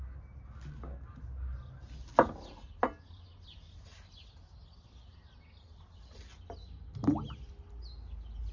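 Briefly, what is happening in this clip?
Birds chirping on and off, with several sharp knocks and clatters spread through.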